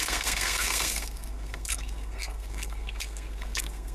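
A person chewing a mouthful of food with close, wet mouth sounds: a dense stretch of chewing in the first second or so, then scattered smacks and clicks, over a steady low hum.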